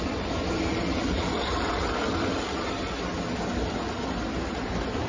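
Toy O-gauge electric train, a plastic steam locomotive pulling tank cars and a caboose, running on three-rail tin-plate track: a steady rumble and rattle of wheels and motor that swells as it passes close, about one to two seconds in, then eases.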